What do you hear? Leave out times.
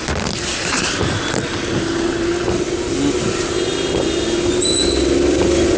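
Car driving in monsoon rain.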